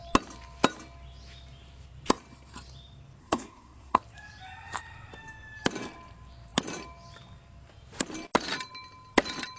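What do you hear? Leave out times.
A cleaver chopping a raw pork leg, meat and bone, on a wooden chopping board.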